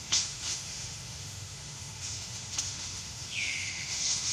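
Outdoor ambience: a steady low rumble, a few sharp clicks, and one short high call about three and a half seconds in that sweeps down and then holds.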